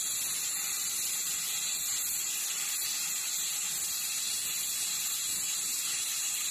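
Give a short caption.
LGK-300IGBT air plasma torch cutting through a thick steel pipe: a loud, steady, high-pitched hiss of the arc and cutting air that stays even without a break.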